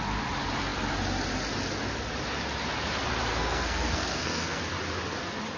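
A motor vehicle driving past on a wet street: a low engine rumble and tyre hiss that build for about four seconds and then fade.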